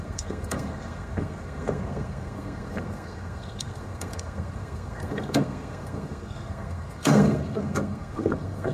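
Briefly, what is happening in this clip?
Hand pop-rivet gun being squeezed on a steel rivet in a grill's burner bracket, giving scattered metal clicks and clacks.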